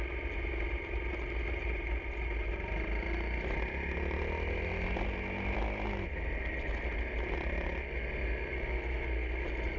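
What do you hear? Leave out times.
Honda CRF250 dirt bike's single-cylinder engine running while ridden at low speed, its pitch rising and falling a few times with the throttle, over a steady low rumble.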